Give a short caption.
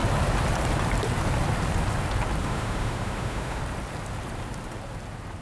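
Steady rain falling.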